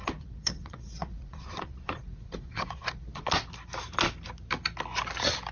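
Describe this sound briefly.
Plastic drill bit case and cobalt drill bits being handled: a string of sharp plastic clicks and knocks as the flip-out bit holders and the case are moved.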